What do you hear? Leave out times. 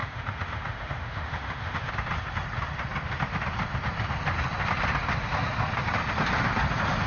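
Railway coaches rolling past close by, wheels clicking over rail joints.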